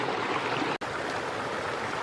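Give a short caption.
Shallow stream rushing over rock slabs and small cascades: a steady wash of water.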